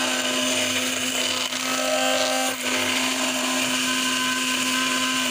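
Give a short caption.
Electric stick blender running steadily in a bowl, whisking beaten eggs and sugar together into a foamy mix. Its motor hums at one pitch.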